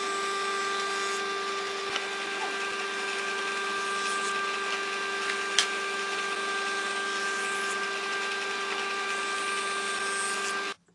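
Woodworking jointer running steadily with an even whine while a pine board's edge is passed over its cutter. Near the end the machine sound stops abruptly and two sharp knocks follow about half a second apart.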